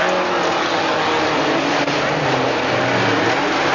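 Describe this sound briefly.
Several race-car engines running hard together as a pack of old saloons and hatchbacks races on a dirt track, their pitches rising and falling against each other as the drivers rev and lift.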